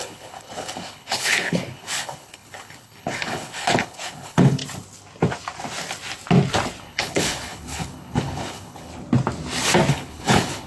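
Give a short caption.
Hands and a spoon working crumbly pastry dough in a plastic bowl: irregular rustling and scraping with short knocks against the bowl, the sound of rubbing and mixing the fat and flour for meat pie pastry.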